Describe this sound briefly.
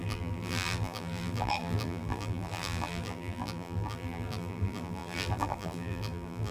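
Chalet-style cuckoo clock ticking steadily, its pendulum escapement clicking at an even beat over a faint low hum.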